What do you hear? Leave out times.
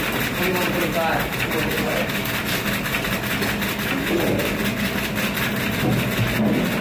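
Hand-cranked antique cocktail-shaking machine running: its flywheel is turned steadily by hand, shaking several metal shaker cups with a fast, even mechanical chatter.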